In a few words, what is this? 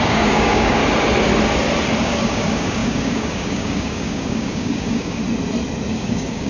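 train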